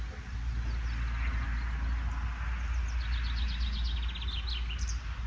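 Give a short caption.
Birds chirping.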